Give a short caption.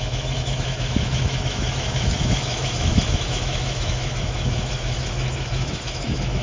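1960 Chevrolet Corvette's 283 cubic-inch V8 with dual four-barrel carburetors idling steadily, heard close up at the open engine bay.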